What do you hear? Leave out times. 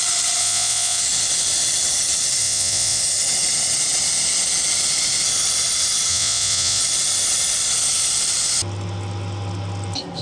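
Metal lathe boring an alloy-steel bushing with a solid carbide boring bar.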